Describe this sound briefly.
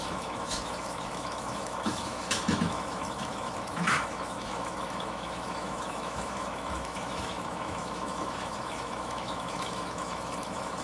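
Steady trickle of running water.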